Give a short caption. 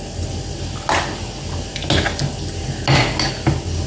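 Metal fork clinking and scraping against a plate while picking up sticky rice and mango, a scattering of separate sharp clicks.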